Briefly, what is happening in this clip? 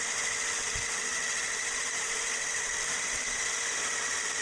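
Corded electric drill running a diamond-coated hole saw through aquarium glass under a stream of hose water, a steady whine and grinding that holds unchanged as the bit works through the glass.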